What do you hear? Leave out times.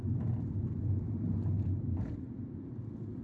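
Steady low engine and road rumble of a Ford Transit minibus on the move, heard from inside its cabin, with a few faint rattles and clicks.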